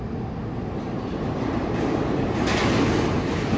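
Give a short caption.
New York City subway trains in an underground station.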